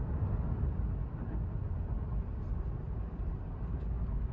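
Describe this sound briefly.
Steady low road and engine rumble of a car at highway speed, heard inside the cabin.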